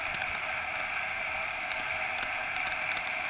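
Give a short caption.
Steady rolling and rattling noise of a dog-training cart running over a dirt trail behind a husky team.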